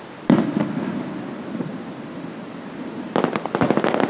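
Aerial firework shell bursting with one sharp bang about half a second in, a low rumble trailing after it, then a rapid run of crackling pops near the end.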